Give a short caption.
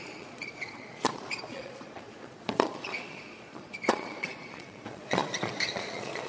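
Tennis rally on a hard court.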